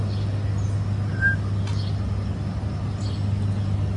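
A steady low hum, with one short high chirp about one and a half seconds in.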